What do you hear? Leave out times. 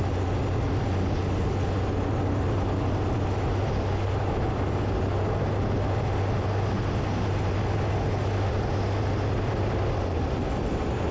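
Motorcycle running steadily with a constant low engine drone and an even rushing noise, holding the same speed without revving.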